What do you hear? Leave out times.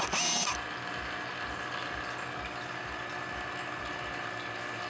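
Nikon D7000's autofocus driving the lens.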